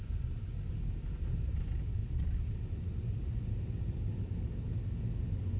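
Steady low rumble of a car driving slowly, heard from inside the cabin.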